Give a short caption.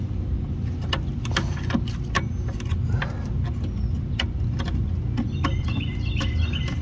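Scattered small metallic clicks and taps of bolts being handled and threaded by hand into a riding mower's steel belt-guard mounting bracket, over a low steady hum.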